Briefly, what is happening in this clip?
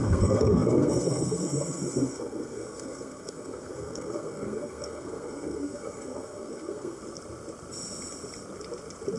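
Scuba diver breathing through a regulator underwater.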